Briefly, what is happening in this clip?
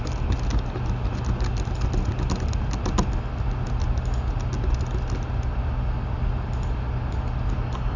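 Typing on a computer keyboard: irregular bunches of key clicks with short pauses between them, over a steady low hum.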